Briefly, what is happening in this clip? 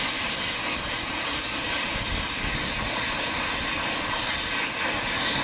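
Acetylene brazing torch flame hissing steadily as it heats a copper refrigerant line joint on an evaporator coil to unbraze it.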